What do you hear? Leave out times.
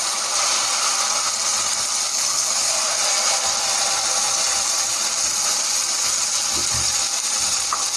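Pua fritters of maida-and-buttermilk batter deep-frying in hot oil: a loud, steady sizzle that starts suddenly as the batter goes in and eases slightly over time, with a few faint clicks.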